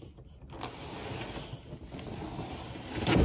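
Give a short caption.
Low rustling, like something being handled.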